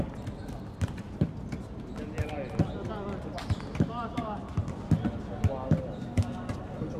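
Players' voices calling out across a football pitch, over a dozen or so irregular sharp thuds of a ball bouncing.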